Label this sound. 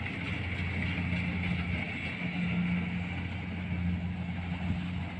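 combine harvester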